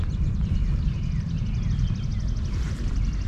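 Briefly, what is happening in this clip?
Songbirds singing: rapid, high, evenly pulsed trills repeated several times, with shorter chirps lower down, over a low steady rumble.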